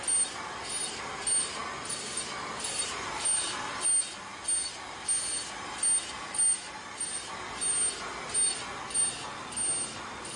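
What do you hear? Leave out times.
Inline PCB router (Genitec GAM330AT) depaneling mobile power adapter boards: the high-speed spindle cuts through the boards' tabs one after another.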